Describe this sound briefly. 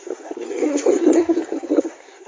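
Shuffling and scuffing on sandy dirt as a baby elephant and its mahout push and tussle, in short irregular knocks.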